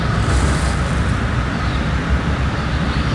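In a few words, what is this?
ambience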